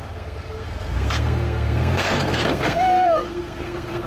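Engine of a lifted SUV crawling over rocks, its pitch and loudness rising about a second in as the driver gives it throttle, with a harsh scraping burst around two seconds in as the tyres and chassis work over the rock. A short rising-and-falling vocal call follows near the end.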